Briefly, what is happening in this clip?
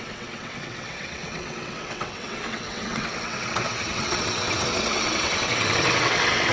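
A model train running past on its track.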